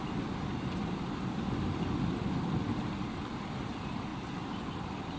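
Steady heavy rain: an even, dense wash of noise over a deep, continuous low rumble, with no single thunderclap.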